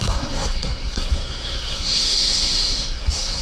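Typing on a computer keyboard: a quick run of keystrokes at the start and a couple of single key taps about half a second in, then faint room tone with a light hiss.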